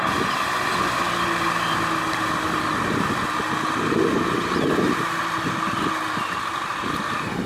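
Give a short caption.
Kubota M6040SU tractor's four-cylinder diesel engine running steadily under load, driving a rear rotary tiller that churns wet soil, with irregular knocks.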